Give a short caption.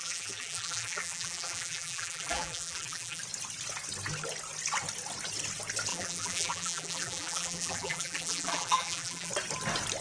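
Running water splashing steadily into a plastic basin as bowls are hand-washed and rinsed, with occasional short knocks of dishes being handled.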